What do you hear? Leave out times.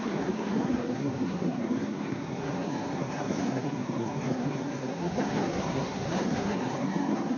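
Hotpoint Aquarius+ FDW70 dishwasher's drain pump cutting in abruptly and pumping water out with a loud rush.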